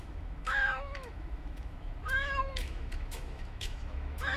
Sobbing of the cat in Vinohrady
Lužická street is one of the most beautiful streets of Vinohrady, if not in whole Prague. In both sides it is line with huge trees full of birds. Today was a bit like in the beginning of the spring. When I was walking down the street Ive heard urgent sobbing of a cat. Finally I found the cat in small opening under the entrance. Somebody from the house has said to me, that he knows the cat. But I have to go there tomorrow again. It seems, that the cat can get out from the cellar.
...the other day the cat was gone * so it is safe